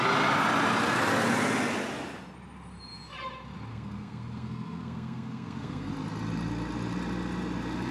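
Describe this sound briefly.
Front-loading garbage truck running at work.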